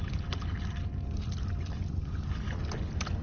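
Small waves slapping and splashing against the hull of a Hobie kayak in short, irregular knocks, over a steady low rumble of wind on the microphone.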